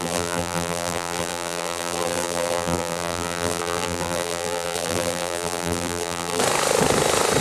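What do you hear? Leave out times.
Turbine air-ambulance helicopter (DRF BK 117 type) lifting off and hovering low.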